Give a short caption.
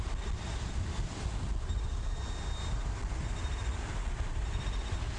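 Strong wind buffeting the microphone, with storm surf, as a constant low rumble. Over it a thin high tone sounds several times in short stretches: the signal tones of a Minelab Equinox 800 metal detector sweeping over a target.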